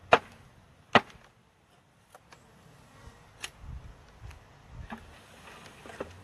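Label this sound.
bee package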